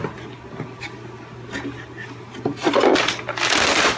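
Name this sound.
paper bag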